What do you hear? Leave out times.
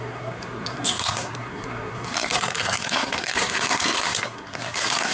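Flamin' Hot Doritos tortilla chips being bitten and chewed close to the microphone: a few single crunches.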